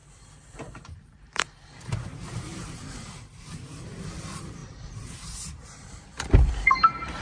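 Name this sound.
power window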